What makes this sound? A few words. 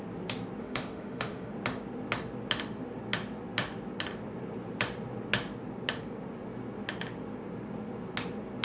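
hammer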